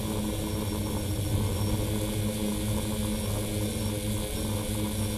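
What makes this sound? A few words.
drone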